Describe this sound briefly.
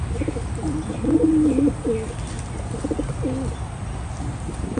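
Silkie chicken making soft, low clucks in short runs with pauses between, while small birds chirp faintly.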